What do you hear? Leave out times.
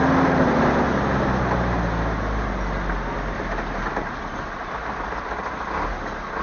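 Car engine running steadily while driving, heard from inside the cabin.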